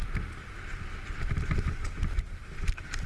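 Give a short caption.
Off-road motorcycle ridden fast along a dirt trail, its engine noise mixed with heavy wind buffeting on a helmet-mounted camera.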